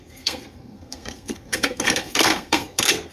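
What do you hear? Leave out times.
Plastic latches and sheet-metal parts of an HP desktop computer case clicking and clacking as the case is unlatched and opened and its hinged drive cage is swung up and handled. Scattered sharp clicks and knocks, some in quick clusters, with quiet gaps between.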